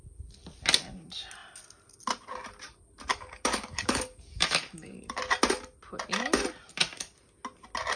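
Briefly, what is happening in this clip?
Australian coins being picked up and handled on a desk mat, with irregular metallic clinks and taps through the whole stretch, some ringing briefly.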